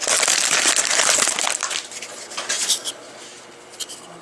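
Trading card pack wrapper crinkling and tearing as the pack is pulled open by hand, a quick run of rustles that dies down after about two seconds to a few faint rustles.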